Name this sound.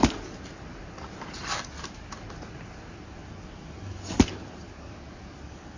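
card pack wrapper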